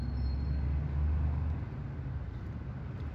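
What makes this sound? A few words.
background rumble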